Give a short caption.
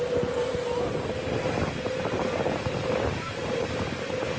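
Steady hum of running workshop machinery, with irregular scraping and rubbing as filler putty is spread and smoothed over the steel rim by hand.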